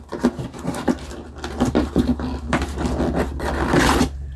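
Cardboard toy box being handled as its cardboard insert is pulled out: rustling, scraping and small knocks, with one loud cardboard scrape about three and a half seconds in.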